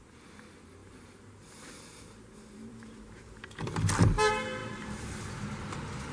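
A PVC balcony door being opened with clicks and a low thud, overlapped by a brief high tone about four seconds in, after which steady street traffic noise comes in through the open door.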